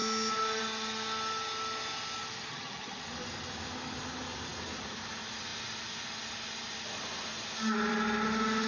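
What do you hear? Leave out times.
Aluminium-profile CNC drilling-milling machine running, with a steady pitched whine.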